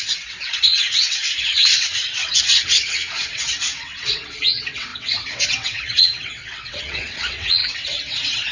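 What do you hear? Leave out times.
Budgerigars chattering and warbling, a dense unbroken stream of short chirps.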